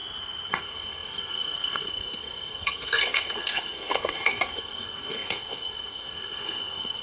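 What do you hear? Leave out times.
Crickets trilling steadily, two high pitches at once, the higher one pulsing rapidly. Over them come scattered clinks and knocks of small glass bottles and metal lids being handled.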